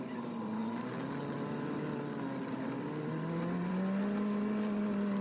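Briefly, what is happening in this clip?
Mahindra jeep engine running as it crawls over a rocky track.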